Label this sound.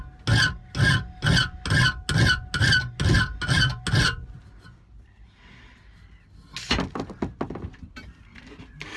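metal file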